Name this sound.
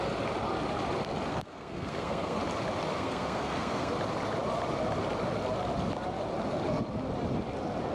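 ambient noise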